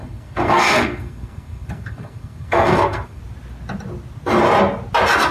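A sharp steel scribe scratching a layout line along a steel straight edge into the dye-coated sheet-steel inner panel of a 1950 Ford F1 door, in about four short strokes with pauses between.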